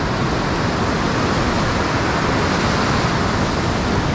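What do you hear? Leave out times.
Steady rushing noise of ocean surf and wind.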